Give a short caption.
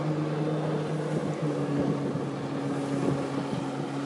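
Personal watercraft engine running at steady high throttle to pump water through a flyboard's hose, a constant drone over a hiss.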